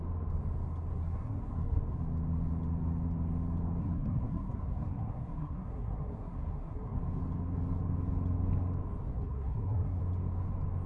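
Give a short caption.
Inside the cabin of a moving Subaru Impreza 2.0 GX.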